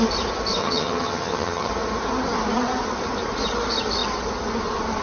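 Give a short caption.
Honeybees buzzing in a steady hum, many bees crowded close at the entrance of a nuc hive.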